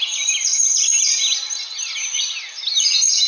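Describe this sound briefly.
Dense bird chorus.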